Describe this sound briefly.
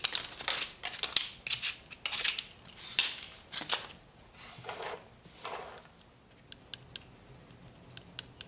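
Small metal trench-lighter parts being hand-sanded.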